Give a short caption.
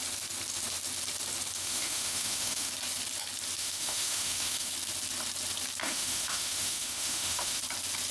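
Oil heating in a frying pan, spitting with scattered pops and crackles.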